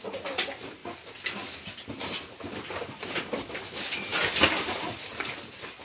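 Chickens clucking softly in a coop, with scattered clicks and scuffs from their feet in the litter and a louder burst of noise about four seconds in.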